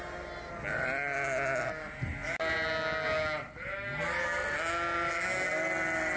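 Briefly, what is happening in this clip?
A flock of sheep bleating, many calls of different pitches overlapping one after another with hardly a pause.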